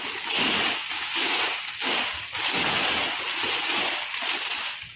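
Clear plastic shower-curtain liner crinkling and rustling as it is handled and spread over a PVC frame, in uneven swells, loudest about three seconds in.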